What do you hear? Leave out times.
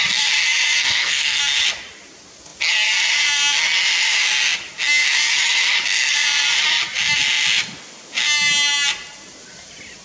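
Sulphur-crested cockatoos giving loud, harsh screeches in long bursts.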